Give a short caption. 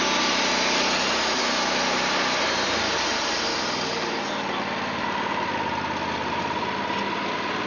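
Wood-Mizer LT40 portable band sawmill's Kohler engine running steadily.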